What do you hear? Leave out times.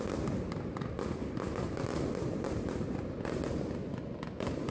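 Aerial fireworks display.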